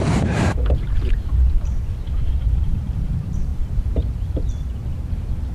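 A brief rustle of handling at the start, then a low, gusting rumble of wind on the microphone and lake water lapping against the boat's hull, with a few light knocks.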